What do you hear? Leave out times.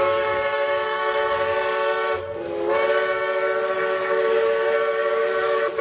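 Steam whistle of East Broad Top No. 15, a Mikado steam locomotive, blown in three long blasts with several tones sounding together. The pitch slides up as each blast opens.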